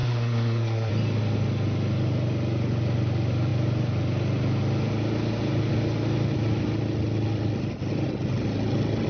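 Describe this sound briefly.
Yamaha Xeon scooter's single-cylinder four-stroke engine running steadily at low riding speed, heard from the rider's seat.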